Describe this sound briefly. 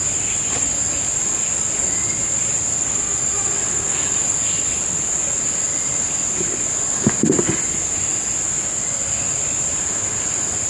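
Steady, high-pitched trilling of insects in the pond-side vegetation.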